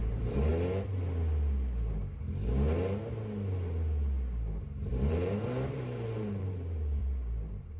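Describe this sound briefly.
Volvo 240's red-block four-cylinder engine, freshly brought back to running, with its revs rising and falling several times.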